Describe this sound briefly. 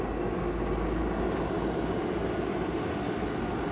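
JCB backhoe loader's diesel engine running steadily as the machine drives along a gravel riverbed track, heard at a distance.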